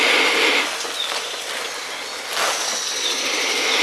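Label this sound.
leaf rustling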